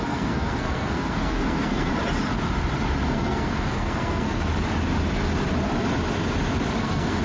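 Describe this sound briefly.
Steady road traffic noise from cars passing through a city intersection.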